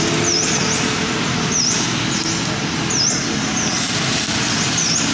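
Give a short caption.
Outdoor ambience with motor traffic.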